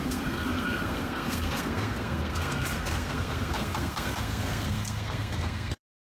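San Francisco cable car running on its tracks: a steady low rumble with a run of sharp metallic clicks and clanks near the middle. It cuts off suddenly about five and a half seconds in.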